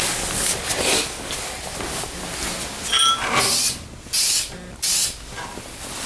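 Aerosol can of Krylon spray paint hissing in three short bursts in the second half: quick passes of paint over an airsoft rifle stock.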